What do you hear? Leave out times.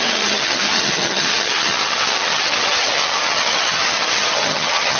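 Staubbach Falls' water and spray coming down close by in a loud, steady rush.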